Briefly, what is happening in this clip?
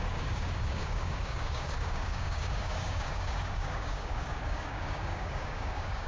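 Freight train rolling away along the track, its wheel and rail noise fading steadily as the last cars recede.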